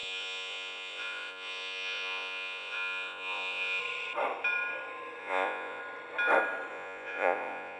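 MTH Blue Comet model steam train rolling past close by: a steady hiss with several thin high tones running through it. From about halfway, sharp clacks come roughly once a second and a little faster toward the end as the tender's and cars' wheels pass the spot.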